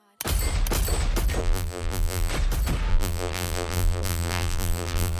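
Rapid gunfire: a long volley of sharp shots, about four a second, over a heavy low rumble. It starts abruptly about half a second in and stops just before the end.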